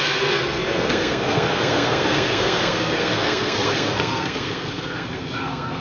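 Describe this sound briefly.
A field of Sportsman stock cars racing in a pack around a short oval track, their engines running hard.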